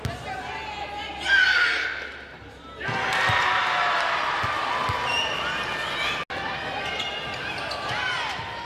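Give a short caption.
A basketball bouncing on a hardwood gym floor now and then, under crowd and player voices and shouting that echo in a large gymnasium.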